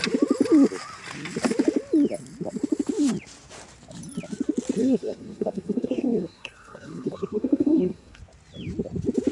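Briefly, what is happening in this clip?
Andhra high-flyer pigeons cooing over and over.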